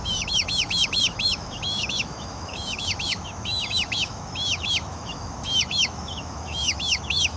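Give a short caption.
Young chickens peeping.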